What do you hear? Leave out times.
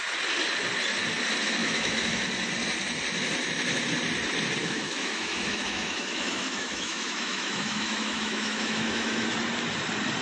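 Diesel engines of heavy Scania dump trucks running as the trucks drive past one after another.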